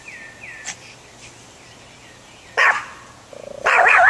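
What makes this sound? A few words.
dog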